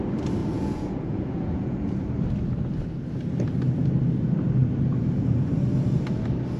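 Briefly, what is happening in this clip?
Cabin noise of a Seres 3 electric SUV driving on a town road: steady tyre and road rumble.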